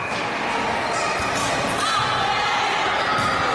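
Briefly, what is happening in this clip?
Volleyball game in a sports hall: ball strikes and thuds under players' and spectators' shouts and cheers.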